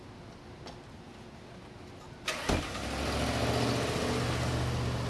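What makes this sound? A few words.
SUV engine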